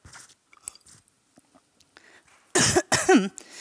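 A woman sipping and swallowing water, faint small sounds at first, then coughing twice to clear her throat, loud, near the end.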